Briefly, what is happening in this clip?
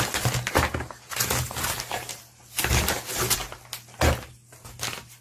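Plastic postal mailer crinkling and rustling as it is handled and the packages inside are pulled out, with light clicks and knocks of items on a desk.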